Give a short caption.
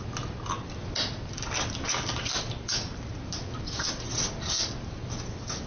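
Boiled crawfish shells crackling and snapping as they are peeled by hand, with wet eating sounds from close to the mouth.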